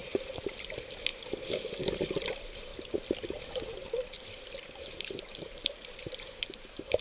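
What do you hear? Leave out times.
Sound picked up by a camera held underwater: water sloshing and gurgling against the housing, with a steady crackle of sharp clicks throughout.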